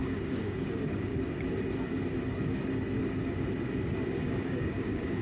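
A steady low mechanical drone with a faint hum in it, even throughout, with nothing else standing out.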